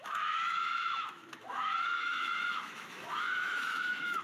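A person screaming three times: long, high-pitched screams of about a second each, each sliding up at the start and dropping off at the end.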